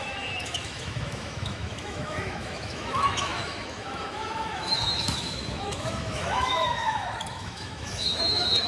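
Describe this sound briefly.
Indoor volleyball game on a hardwood court: sneakers squeaking, the ball being struck and players calling out, echoing in a large gym.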